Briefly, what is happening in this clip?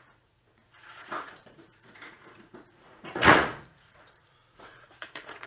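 Knocks and thuds from someone rummaging off to one side for a knife, in three separate strikes.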